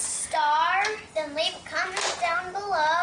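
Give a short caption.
A young boy's voice making wordless sounds, its pitch swooping up and down.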